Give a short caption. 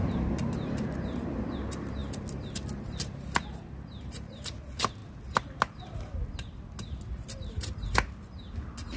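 A heavy cleaver chopping and shaving a fresh bamboo shoot on a wooden block.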